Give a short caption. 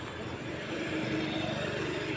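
Steady outdoor background noise, a low rumble of the kind traffic makes, with faint voices under it.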